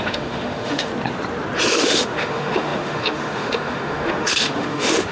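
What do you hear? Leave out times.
Eating spicy noodles with chopsticks.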